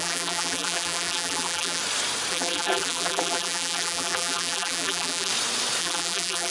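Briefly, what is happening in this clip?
Onion-tomato masala sizzling in a non-stick kadai while a wooden spatula stirs it, with fresh curry leaves just added.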